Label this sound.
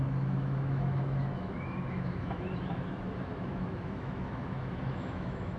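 engine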